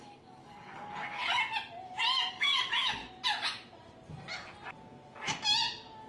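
Rainbow lorikeet chattering: a run of quick, high-pitched squawks and garbled, speech-like babble, with a loud sharp screech about five and a half seconds in.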